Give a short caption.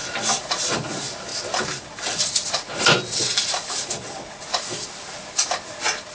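Change gears being fitted to a Boxford lathe's gear train: scattered small metallic clicks and clinks of gear wheels and their fittings being handled.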